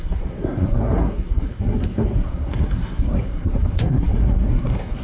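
Wind buffeting the microphone, an uneven low rumble, with a few faint sharp clicks.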